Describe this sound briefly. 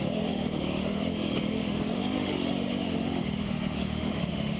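Dirt bike engine heard up close from on board, revving up and down as the rider opens and closes the throttle along the race trail.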